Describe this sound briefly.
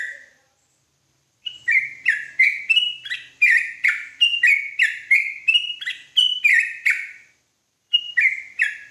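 Yellow-vented bulbul (trucukan) singing loud and clear.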